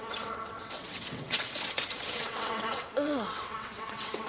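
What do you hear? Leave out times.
Buzzing of flies.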